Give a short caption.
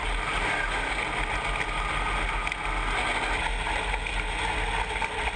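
Dirt late model's V8 engine heard from inside the cockpit at racing speed, its pitch rising and falling repeatedly as the car goes on and off the throttle around the dirt oval.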